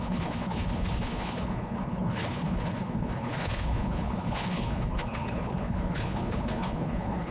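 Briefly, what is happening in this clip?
Small resin diamond-painting drills pouring and rattling into a plastic sorting tray, a dense patter of tiny clicks that comes in two spells as the drills are tipped in and the tray is shaken, over a steady low rumble.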